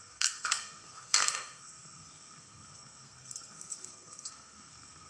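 Three sharp metallic clinks on a stainless steel plate about half a second to a second in, the last the loudest, then a few faint ticks of dry grains and lentils being scooped up from the plate.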